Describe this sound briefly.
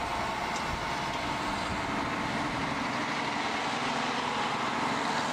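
JR Hokkaido KiHa 54 diesel railcar pulling away from a station under power.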